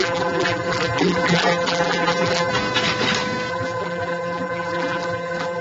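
A dog's claws click and tap on a hardwood floor a few times in the first three seconds, then near silence. A faint steady electrical hum runs underneath throughout.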